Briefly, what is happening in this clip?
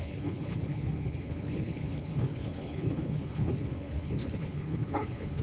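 Steady low rumble of a double-decker coach's engine and tyres while driving, heard from inside the passenger cabin.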